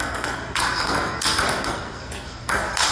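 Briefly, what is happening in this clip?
Table tennis ball struck back and forth in a rally.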